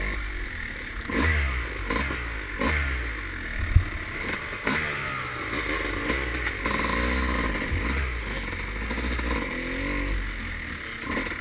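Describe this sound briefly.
Dirt bike engine revving up and down again and again as it is ridden along a rough trail, with scattered sharp knocks and rattles from the bike over bumps. It is heard from a helmet-mounted camera.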